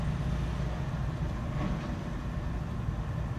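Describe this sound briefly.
A steady low rumble.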